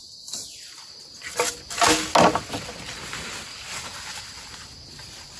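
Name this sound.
knocking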